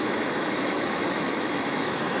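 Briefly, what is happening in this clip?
Handheld gas blowtorch burning steadily with a constant rushing hiss, its flame heating a soft-solder joint on a copper steam pipe so the solder flows round the joint.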